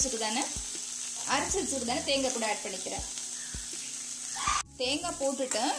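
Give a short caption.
A drumstick-leaf stir-fry sizzling in a stainless steel pan while it is stirred, with the ladle scraping and knocking against the pan.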